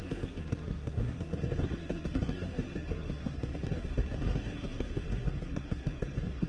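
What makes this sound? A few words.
moped engine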